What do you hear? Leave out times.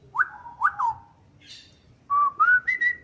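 Straw-headed bulbul singing: short whistled phrases that rise and fall in pitch, given in bursts with brief pauses between them.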